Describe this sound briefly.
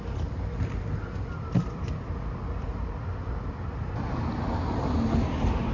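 Inline skate wheels rolling on a concrete sidewalk, a steady low rumble.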